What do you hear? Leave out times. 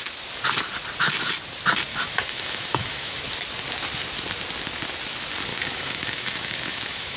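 A knife blade scraping down a stick of dry wood in a quick series of strokes, carving curled feather-stick shavings.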